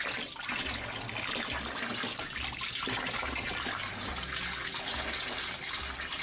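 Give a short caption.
Water from a hose pouring and splashing into the partly filled tub of a top-loading washing machine, with hands sloshing and scrubbing in the water.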